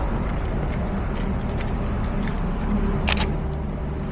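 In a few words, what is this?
traffic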